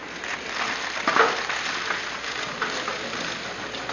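Many press camera shutters clicking irregularly over the shuffle and rustle of a packed press crowd, with the loudest burst of clicks about one and a half seconds in.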